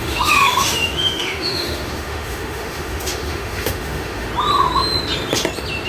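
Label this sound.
birds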